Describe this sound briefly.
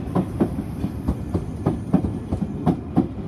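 Piccadilly line 1973 Tube Stock train running into the platform, its wheels clicking rhythmically over rail joints under a steady rumble.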